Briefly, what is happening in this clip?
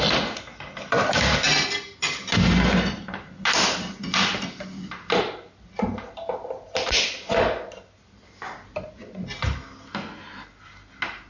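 Plastic and stainless-steel attachments of a SilverCrest hand blender being handled, set down on a counter and fitted together. There is a run of irregular knocks and clicks.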